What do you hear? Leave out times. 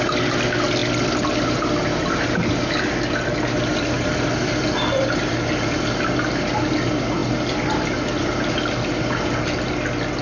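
Water trickling and splashing in a saltwater aquarium, over a steady hum from the tank's pumps. A few faint high chirps come through.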